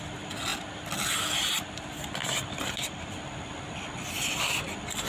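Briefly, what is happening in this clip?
Short bouts of light scraping and rubbing as a steel knife blank is handled over a mat, with a few sharp clicks.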